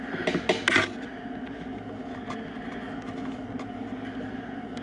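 Stationary exercise bike's flywheel whirring steadily under hard pedalling. A couple of short, loud rustling bursts come about half a second to a second in.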